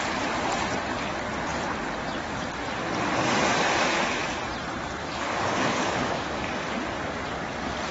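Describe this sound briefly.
Gentle sea waves washing in and lapping against a rocky shore.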